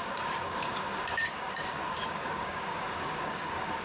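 Metal spoon clinking against a small ceramic bowl, about six light ringing clinks in the first two and a half seconds, as minced garlic is scraped out into oil in a wok. A steady hiss runs underneath.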